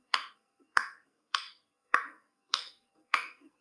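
Countdown ticking: six sharp ticks, evenly spaced a little over half a second apart, timing a three-second guess.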